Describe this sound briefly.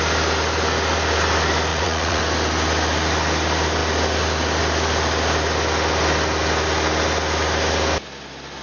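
Cessna 172 floatplane's engine and propeller droning steadily, heard inside the cabin in flight.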